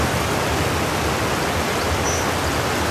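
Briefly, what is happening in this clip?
A fast-flowing creek rushing steadily.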